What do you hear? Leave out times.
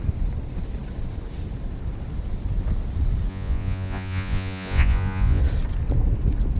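Wheels rolling over a rough gravel and dirt path.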